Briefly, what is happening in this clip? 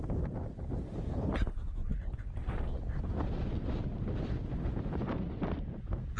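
Wind buffeting the camera microphone: a loud, gusting rumble.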